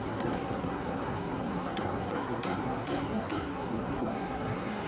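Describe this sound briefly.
Pontiac Fiero's electric radiator cooling fan running with a steady whir, switched on through its cleaned and adjusted relay.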